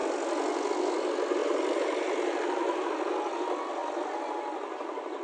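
JCB backhoe loader's diesel engine running steadily as the machine drives with a loaded front bucket. The sound is thin, with no deep rumble, and eases slightly toward the end.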